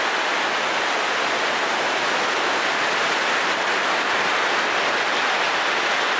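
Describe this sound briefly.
Ocean surf on a sandy beach: a steady, even wash of breaking waves.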